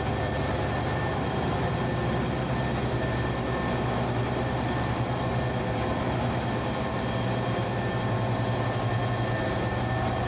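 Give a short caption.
Electric drive motors of a gas carrier's cargo compressors running in their motor room: a loud, steady machinery hum with several constant tones layered over it.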